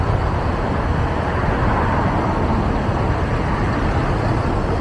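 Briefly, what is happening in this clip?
Road and traffic noise of a car driving through city streets: a steady low rumble of tyres and engine that swells louder a few times.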